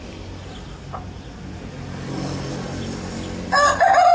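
Local-breed (beldi) rooster crowing near the end: a short first note, then a long held note that carries on.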